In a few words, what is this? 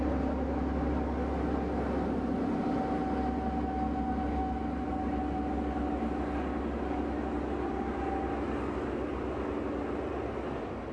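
diesel locomotive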